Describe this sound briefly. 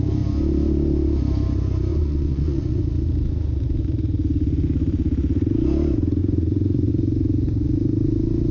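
ATV engine running under way on a dirt trail, loud and continuous.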